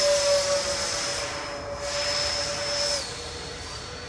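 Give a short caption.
Twin electric ducted fans of a Freewing MiG-29 RC jet whining in flight.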